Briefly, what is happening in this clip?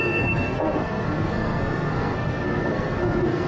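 A metro train running slowly through a tunnel, heard from the front of the train: a steady rolling rumble.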